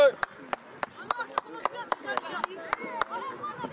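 A spectator clapping hands in a quick, even rhythm, about three to four claps a second, to cheer on a youth football team, stopping about three seconds in. Voices shout faintly between the claps.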